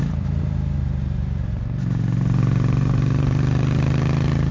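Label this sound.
motorcycle engine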